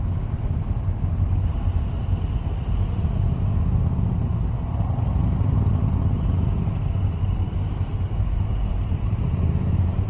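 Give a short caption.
Motorcycle engine running at road speed, heard from the riding bike with wind on the microphone.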